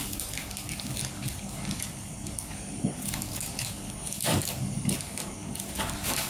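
Thin clear plastic wrapper crinkling and rustling in the hand as a soft snake-food pellet is pushed out of it. Faint scattered crackles, with two longer crinkles about halfway through and near the end.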